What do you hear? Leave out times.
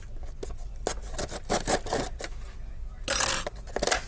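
A small cardboard CPU retail box being cut open and unpacked by hand: its seal slit with a metal pick, the flaps opened and the contents pulled out, giving an irregular run of scrapes, clicks and rustles.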